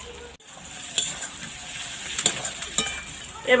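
Fried potatoes and lentil dumplings stirred into hot spiced onion masala in a metal karai with a metal spatula: a steady sizzle, with a few sharp clicks of the spatula against the pan.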